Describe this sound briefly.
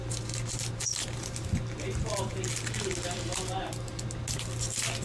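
Foil trading-card pack wrappers crinkling and cards rustling as packs are handled and opened by hand, with scattered light clicks and ticks.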